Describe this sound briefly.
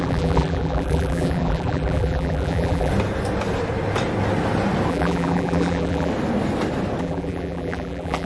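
A Lima LS-750 diesel switcher locomotive passing.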